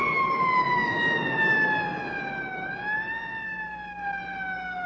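A siren wailing, one held tone whose pitch sinks slowly, lifts briefly about three seconds in, then sinks again.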